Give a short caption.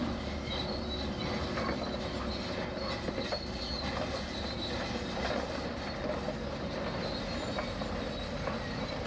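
Heavy earthmoving machines at work: a bulldozer and a dump truck's diesel engines running steadily, with high-pitched squealing and clanking of steel crawler tracks, while the truck raises its bed and tips out a load of broken stone.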